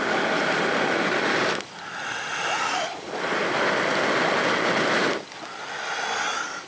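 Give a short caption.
A person blowing on glowing embers under a pile of dry leaves to coax a fire alight.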